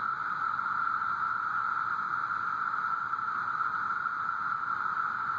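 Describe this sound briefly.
Chorus of cicadas: a steady, unbroken high-pitched whine.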